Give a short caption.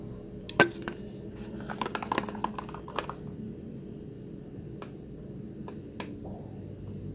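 Scattered clicks and light knocks of a small plastic tub being handled.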